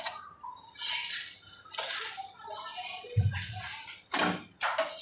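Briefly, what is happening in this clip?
A metal spatula scraping and clinking against a frying pan and a steel bowl while besan pudla is cooked, in a series of separate scrapes and clicks.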